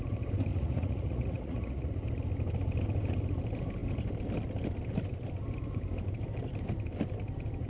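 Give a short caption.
Honda Transalp's V-twin engine running under way on a rough, stony dirt track, a steady low rumble mixed with rattle and clatter from the rough ground.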